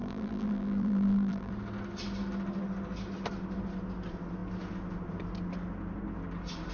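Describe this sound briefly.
Motor vehicle engine running steadily.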